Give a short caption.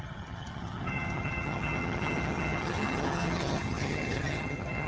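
Wind and passing road traffic.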